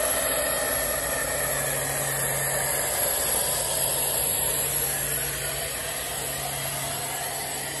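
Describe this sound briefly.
An engine running steadily under a continuous hiss, as from gas-powered pressure-washing equipment at work.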